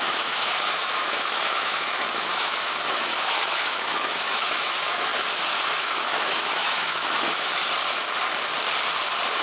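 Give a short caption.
About 500 rifle brass cases being stirred by hand in a plastic tray to spread freshly sprayed case lube.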